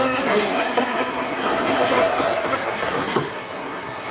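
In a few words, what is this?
train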